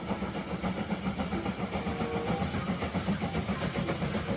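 Two German 2-10-0 steam locomotives, a class 50 and a class 52, working hard side by side. Their exhaust beats overlap in a fast, continuous chuffing of about five or six beats a second.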